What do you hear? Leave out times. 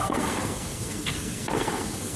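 Tennis rally.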